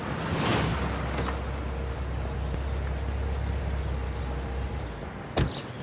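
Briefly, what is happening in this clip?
Swooshing whooshes.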